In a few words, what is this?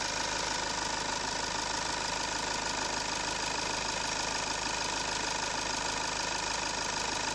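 diesel engine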